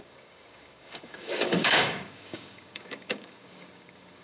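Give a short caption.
10 mm ratcheting box-end wrench clicking in short, uneven runs as it loosens the nut on a car battery's negative terminal clamp.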